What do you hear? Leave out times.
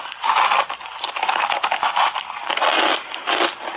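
Ice chunks coated in matcha powder being bitten and chewed close up: a run of irregular, sharp crunches as the ice cracks between the teeth.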